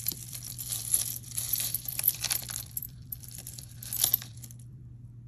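Metal and glass costume jewelry clinking and rustling as a hand sorts through a pile of chains and beads, with a few sharper clinks; it dies down near the end.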